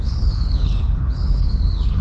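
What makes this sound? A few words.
bird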